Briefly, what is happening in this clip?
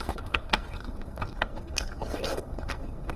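Close-miked chewing and biting of food, with scattered crunches and many sharp clicks.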